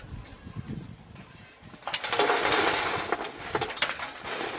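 Glowing charcoal embers poured onto a thin crumpled metal tray: a dense rattling clatter starts about two seconds in and is loudest for about a second, then thins into scattered clinks.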